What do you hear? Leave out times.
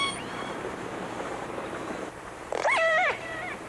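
Killer whale distress calls heard through a hydrophone: five short cries with pauses between them, each rising and falling in pitch, some wavering.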